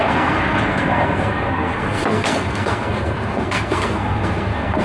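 Footsteps on a floor littered with paper and debris: about four scattered knocks and scuffs over a steady low background hiss.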